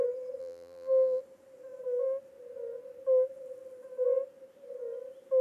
During the afternoon in a field close to the small village of Benesti, some toads are singing, accompanied by a light wind and some birds.
Recording by an ORTF Setup Schoeps CCM4 microphones in a Cinela Suspension ORTF. Recorded on a Sound Devices 633.
Sound Reference: RO-180710T05
GPS: 44.662814, 23.917906
Recorded during a residency by Semisilent semisilent.ro/